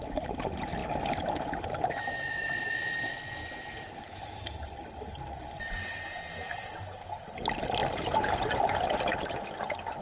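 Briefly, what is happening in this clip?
Scuba regulator breathing underwater.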